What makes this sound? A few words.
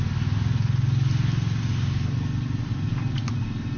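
rumble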